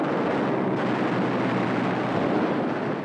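Loud, steady roar of a fighter plane's engine with rapid machine-gun fire mixed in, starting abruptly and fading just before the end.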